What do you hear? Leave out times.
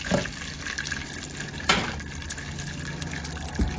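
Leftover frying oil sizzling steadily in a deep pot. A few sharp utensil clinks sound over it.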